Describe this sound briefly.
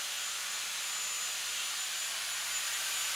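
Electric angle grinder with a cutoff wheel cutting through rusty cowl sheet metal, its whine wavering under load.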